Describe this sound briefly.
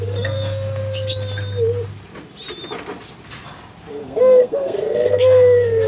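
Domestic Barbary doves cooing in low, repeated rolling coos.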